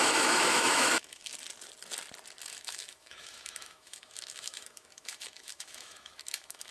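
Handheld gas torch flame hissing steadily against a seized rear brake caliper bolt, then cutting off suddenly about a second in. After that, faint crinkling of a small plastic packet handled in work gloves.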